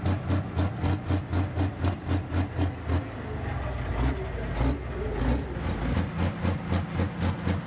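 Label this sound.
tractor engine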